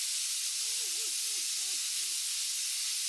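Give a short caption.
Pressure cooker venting steam through its valve in a loud, steady hiss.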